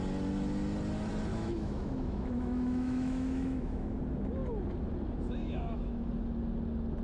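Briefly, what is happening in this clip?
Car engine heard from inside the cabin while driving on track: it holds a steady note.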